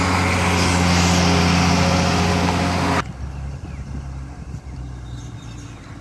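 Tata 3118C truck's diesel engine running steadily and loudly, with a hiss over it. About three seconds in it cuts off abruptly, leaving a much quieter low rumble.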